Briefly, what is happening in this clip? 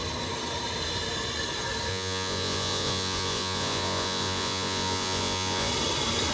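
BR Standard Class 4MT 4-6-0 steam locomotive No. 75069 slowly hauling its coaches past, with a steady hiss of steam and the run of the wheels on the rails. It grows louder as it nears.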